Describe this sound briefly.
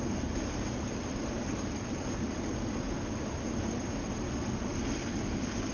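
Steady rushing of turbulent water pouring out at the bottom of a spillway into the river, an even, unbroken rush.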